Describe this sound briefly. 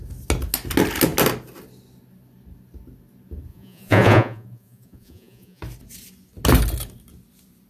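Small metal parts and hand tools clinking and clunking on a steel workbench as an air brake relay valve is taken apart.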